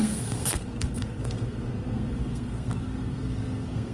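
A few light clicks and taps in the first second and a half over a steady low rumble, as a phone is handled and set in place for filming.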